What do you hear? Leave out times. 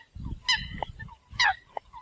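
Eurasian coots calling.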